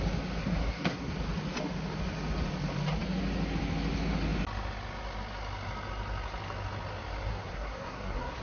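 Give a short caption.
Diesel engines of a backhoe loader and farm tractors running steadily at idle.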